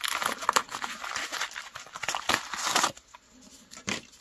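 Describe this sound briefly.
Stiff laminated X-Pac VX21 fabric of a zip pouch rustling and crinkling in the hands in uneven bursts as small tools are pushed into its slots, with a few sharp clicks. There are short pauses between the bursts.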